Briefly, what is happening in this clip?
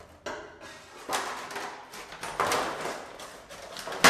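Hammer and pry bar working aluminum trim off a horse trailer.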